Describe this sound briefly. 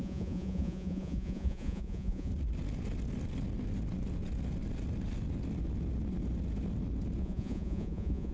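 Loud, steady cabin noise of a Boeing 737-800 landing, heard at a window seat over the wing: the CFM56-7B turbofan engines and rushing air rumble as the jet comes down over the runway, touches down and rolls along it.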